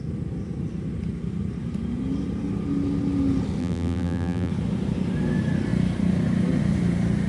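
Outdoor ambience with the rumble of a motor vehicle engine that grows gradually louder, then cuts off suddenly near the end.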